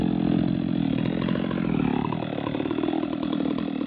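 Stihl MS 660 two-stroke chainsaw running at high revs in the cut at the base of a large tree trunk. About halfway through the revs drop and it settles into an uneven, pulsing idle as the saw is lifted out.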